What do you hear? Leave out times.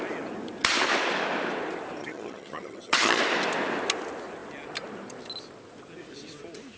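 Shotgun shots from elsewhere on a clay-shooting course.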